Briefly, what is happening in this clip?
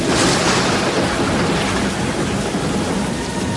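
Thunderstorm.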